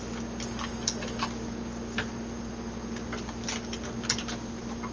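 Unhurried typing on a computer keyboard: single key clicks, irregular, about two a second, over a faint steady electrical hum.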